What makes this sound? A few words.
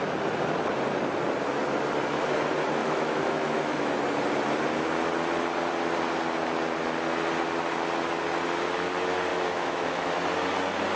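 airboat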